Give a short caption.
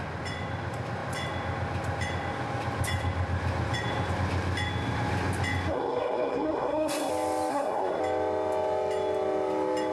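Amtrak GE B32-8WH locomotive's K5LA five-chime air horn.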